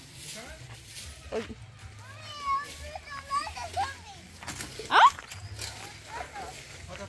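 Children's voices chattering and calling, with a short sharp rising cry about four and a half seconds in, the loudest sound.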